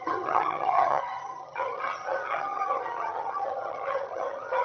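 A large group of dogs howling together in a chorus, many long overlapping howls rising and falling in pitch.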